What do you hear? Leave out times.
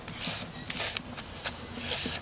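Forest ambience: an insect's steady high-pitched trill of rapid pulses.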